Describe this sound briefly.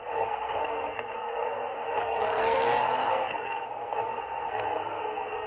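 Porsche 993 RS's air-cooled flat-six engine running hard on track, heard inside the cabin, muffled, its pitch rising and falling with the revs.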